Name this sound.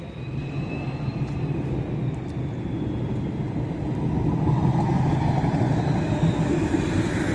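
tram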